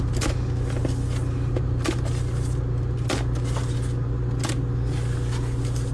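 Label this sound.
soap paste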